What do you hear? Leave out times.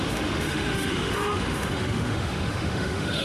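Busy city street traffic: a steady din of car, taxi and motorbike engines and tyres, with short horn toots sounding several times.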